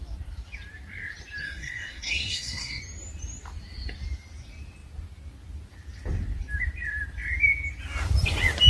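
Small birds chirping in short runs of quick calls. Near the end a low rumble and rustling noise rises and is the loudest part.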